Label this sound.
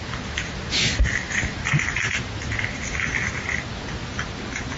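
clicking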